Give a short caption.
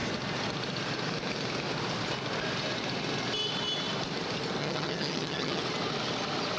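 Road traffic noise.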